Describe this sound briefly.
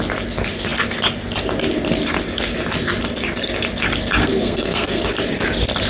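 Cats lapping and licking liquid food from a bowl: a fast, quiet stream of small wet licking clicks.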